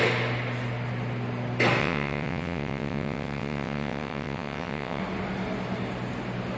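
Steady hum of workshop machinery with a broad noise bed, broken by two sharp bangs, one just after the start and a louder one about one and a half seconds in.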